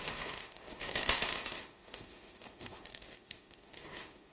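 Small metal mounting hardware (screws and P-clips) clinking onto a tabletop as it is tipped out of a plastic bag, with the bag crinkling. The loudest clatter comes a little over a second in, followed by lighter clicks as the parts are moved about.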